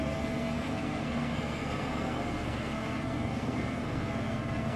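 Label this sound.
road roller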